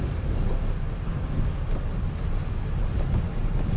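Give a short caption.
Wind buffeting the microphone in a dense low rumble.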